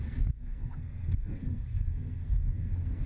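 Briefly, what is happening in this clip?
Jet ski running at speed, with heavy wind buffeting on the microphone and water spray rushing past the hull.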